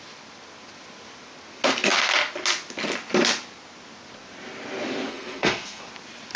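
Close handling noise: a burst of clattering and rustling about one and a half seconds in, lasting about a second and a half, then a softer rustle and a single sharp click near the end, as things are handled and moved about close to the microphone.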